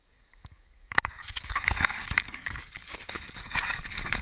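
Crunching footsteps on gravel and close rustling, with many irregular sharp clicks, starting suddenly about a second in.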